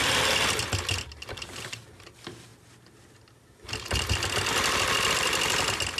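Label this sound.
quilting machine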